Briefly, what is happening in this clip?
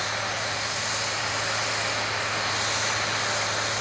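Large four-wheel-drive tractor's diesel engine running steadily under load while pulling a disc harrow through the ground. It is a constant low drone with an even hiss over it.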